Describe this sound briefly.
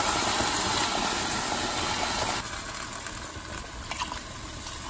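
Chicken stock poured from a carton into a hot enameled Dutch oven over seared venison shanks, a steady splashing hiss as the liquid hits the hot pot.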